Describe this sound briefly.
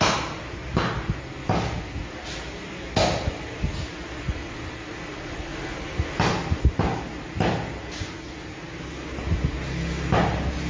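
Heavy meat cleaver chopping meat on a wooden stump chopping block.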